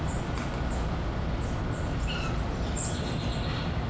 Ondina, Salvador - Bahia, Brazil - A small urban farm.
The most beautiful urban garden. Mango, Passion Fruit, Coconut and Papaya Trees. Dogs, Cats, Tortoises, Turkeys and Chickens, and of course the ambience of Brazil.